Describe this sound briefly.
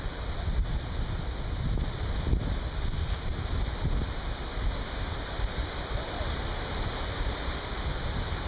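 Small waves washing up on a sandy beach, a steady hiss of surf, with wind buffeting the microphone in a low rumble.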